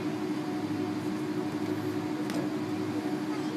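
Cabin noise of a jet airliner taxiing, heard from a seat over the wing: a steady engine hum with a held tone. There is a single short click about two and a half seconds in.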